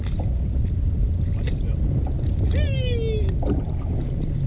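Steady low rumble of wind buffeting the microphone over open water, with a brief falling cry about three seconds in.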